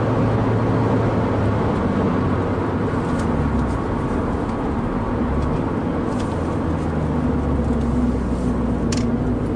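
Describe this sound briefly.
Abarth 124 Spider's turbocharged 1.4-litre four-cylinder engine running under varying throttle, heard from inside the cabin over road and tyre noise. The engine note rises and falls with the driving, and there are a couple of sharp clicks.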